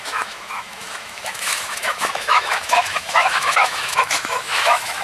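Dog making short whimpers and yips, with a quick run of them about two and a half to four and a half seconds in.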